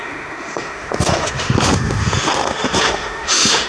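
Footsteps in snow, a few steps a second, starting about a second in.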